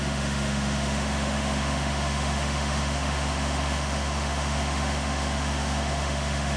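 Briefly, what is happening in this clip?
Kubota BX compact tractor's three-cylinder diesel engine running steadily at a constant speed.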